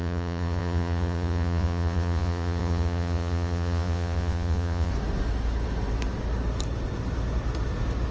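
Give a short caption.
Steady engine drone and road noise heard from inside the cab of a truck cruising at highway speed, mostly a low hum.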